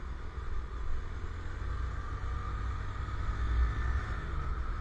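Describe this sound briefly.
Riding noise from a moving motorcycle: heavy steady wind noise on the microphone over the engine and tyres.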